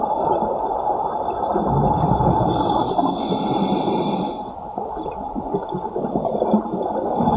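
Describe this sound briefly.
Scuba diver breathing through a regulator underwater.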